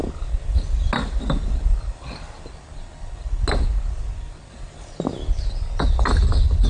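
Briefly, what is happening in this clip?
Red clay bricks clinking and knocking against one another as they are picked up and set down by hand on a stack. About ten sharp clacks at uneven intervals.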